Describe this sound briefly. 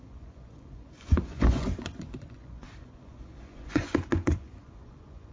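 Hollow knocks and clatters of a plastic swing-lid trash can as a cat climbs into it and pushes through the lid.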